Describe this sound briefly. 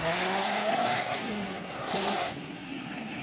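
Off-road competition 4x4 engines revving hard in repeated rising and falling surges as the vehicles claw up a steep dirt bank.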